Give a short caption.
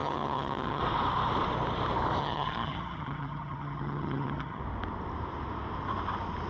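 Skis carving and scraping over groomed snow, swelling with each turn, with wind rushing over the microphone.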